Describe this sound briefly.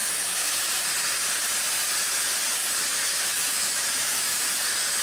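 Electric angle grinder with an abrasive disc grinding a steel sword blank: a loud, steady grinding hiss.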